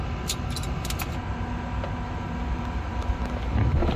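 A few light clicks and taps of multimeter probes and wire connectors being handled, over a low steady hum.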